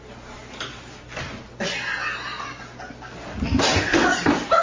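A person laughing, starting about two seconds in and getting louder near the end, with a few low thumps.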